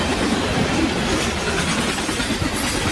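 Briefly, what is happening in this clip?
Freight train cars rolling past at speed: a steady, loud rumble and rattle of steel wheels on the rails that holds unbroken throughout.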